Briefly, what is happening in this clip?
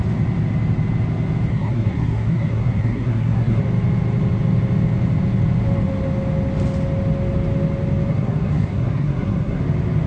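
Mercedes-Benz O 405 G articulated bus under way, heard on board.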